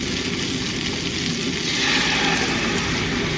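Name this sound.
frying pan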